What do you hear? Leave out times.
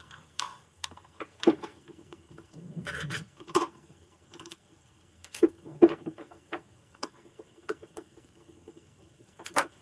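Irregular small clicks, taps and scrapes of a screwdriver working the screws and plastic parts inside a Sony SRS-XB10 Bluetooth speaker as it is taken apart.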